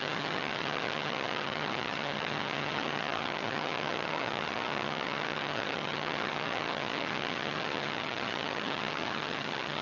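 Steady rush of a mountain torrent running high, an even roar of water that cuts off abruptly near the end.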